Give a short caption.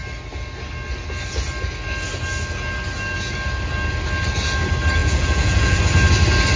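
Freight train of tank cars rolling past at trackside.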